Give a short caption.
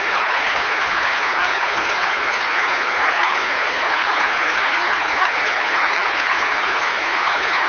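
Large audience applauding, a long standing ovation of dense, steady clapping that holds an even level throughout.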